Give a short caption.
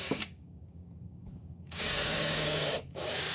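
Ryobi cordless drill boring holes into the wood of a planter box.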